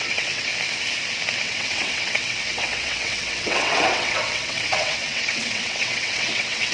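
Red chillies frying in a wok, a steady sizzle.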